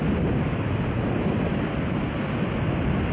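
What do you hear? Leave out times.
Wind buffeting a camcorder microphone outdoors, a gusty rumbling.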